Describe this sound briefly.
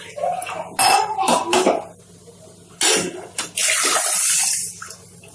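A steel ladle knocks and clinks against a pressure cooker pot as soaked dal and rice are stirred in.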